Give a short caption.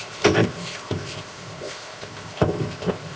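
Irregular knocks and clatters of a heavy rock being shifted against the steel vise of a lapidary slab saw.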